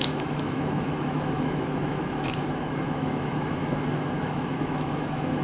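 A sheet of origami paper rustling and crackling under the fingers as it is folded and creased, with two sharper crackles, one just after the start and one about two and a half seconds in. A steady low hum runs underneath.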